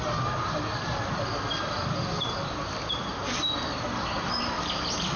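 Steady high insect drone with short bird chirps scattered through it. A single sharp click about three and a half seconds in is the loudest moment.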